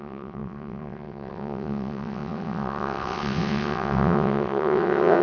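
A rally car's engine approaching unseen and growing steadily louder, its note stepping up and down several times as it is driven hard through the gears.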